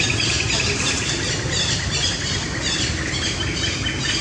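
Forest ambience of insects and birds: a fast pulsing trill that fades out about a second in, over repeated high chirps and a steady low rumble.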